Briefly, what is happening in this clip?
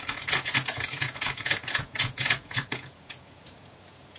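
Small Phillips screwdriver driving screws into a laptop's battery mounts: rapid light clicking and ticking in several bursts, with short pauses between screws.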